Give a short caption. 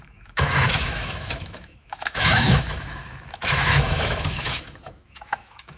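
Remote-control Lightning McQueen jumbo monster truck's electric drive motor whining in spurts, its pitch rising and falling as it speeds up and slows.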